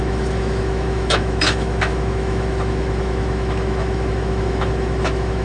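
John Deere 9770 STS combine's diesel engine idling steadily as it warms up, with the header drive disengaged: an even low hum with a constant tone over it. A few light clicks in the first two seconds.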